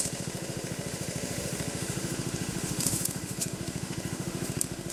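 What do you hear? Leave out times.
A small engine running steadily at a constant speed, with a few brief clicks over it.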